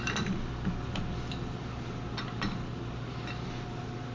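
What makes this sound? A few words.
lathe chuck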